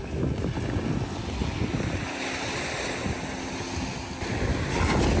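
Small waves lapping and washing up a sandy beach, with wind buffeting the microphone; a louder wash of surf comes in about four and a half seconds in.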